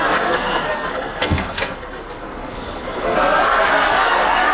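Live studio audience laughing at a punchline. The laughter dies down about two seconds in and swells again a little after three seconds.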